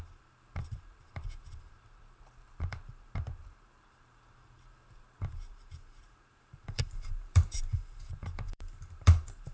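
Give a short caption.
Computer keyboard typing in irregular spurts of keystrokes.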